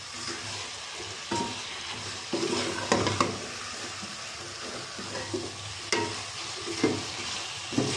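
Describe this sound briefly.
Potato slices and tomato sizzling in hot oil in a metal pot.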